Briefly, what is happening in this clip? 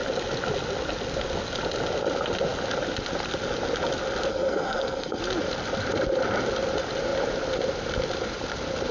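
Sea water churning and splashing around the boat, over a steady low hum.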